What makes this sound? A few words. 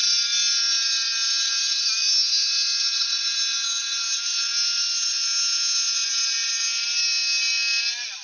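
power tool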